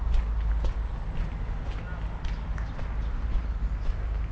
sonopoetic path, Maribor, Slovenia - walking poems
spoken words while walking, distant voices of children playing and parents guarding them